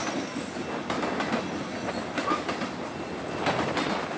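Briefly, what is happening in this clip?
Freight train of covered hopper cars rolling past on a curve: continuous clatter and rumble of steel wheels over the rails.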